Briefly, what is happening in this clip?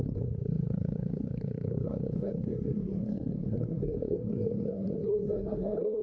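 Yamaha Factor 150's single-cylinder engine running steadily as the motorcycle cruises along the road.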